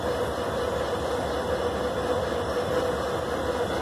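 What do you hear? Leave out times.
Double-stack intermodal freight train's well cars rolling past: a steady rumble of steel wheels on the rails.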